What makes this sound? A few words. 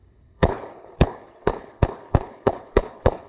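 pistol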